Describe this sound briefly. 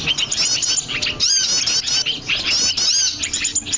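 Bird-lure (pikat) recording of small songbirds: a loud, dense flock of overlapping high chirps and twitters in quick repeated phrases, without a break. It is played to draw small birds in to be caught.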